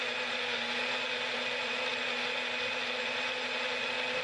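Magic Bullet personal blender running steadily, blending a fruit smoothie, with an even motor whine.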